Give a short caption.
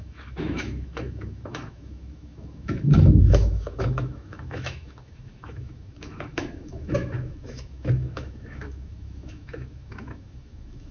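Clear plastic binder sleeves being turned and handled: irregular crinkling rustles and light clicks.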